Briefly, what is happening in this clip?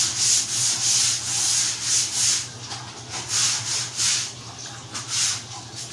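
Long-handled scrub brush scrubbing a tiled floor in bursts of rapid back-and-forth strokes.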